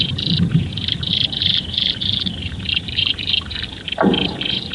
Maryhill Locks, Glasgow, UK - The Forth & Clyde Canal 004: Corixidae (water boatmen)
Recorded with a pair of Aquarian Audio H2a hydrophones – socially distanced at 2m in stereo. Left & right channel hydrophones at varying depths under the canal jetty. Recorded with a Sound Devices MixPre-3